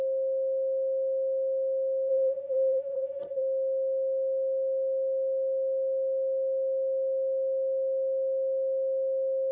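Steady pure 528 Hz sine tone, the carrier of a 4 Hz delta binaural beat, holding at one pitch and level.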